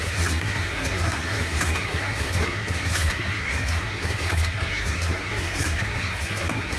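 Automatic eye drop filling, plugging and capping line running: a steady low hum from the vibratory bowl feeders, with irregular light clicking of the plastic plugs and caps as they feed and are pressed on.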